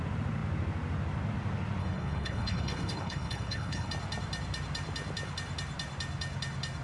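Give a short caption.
Morristown & Erie MP15DC diesel switcher approaching with its EMD 12-cylinder two-stroke engine rumbling, while a grade-crossing bell rings in quick, even strokes.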